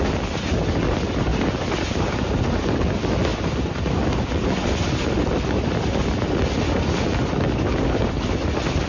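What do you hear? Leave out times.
Passenger train running fast, heard from an open window: steady rumble of the carriage on the track with wind rushing over the microphone.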